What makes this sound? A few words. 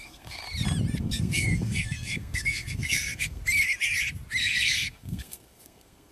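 bird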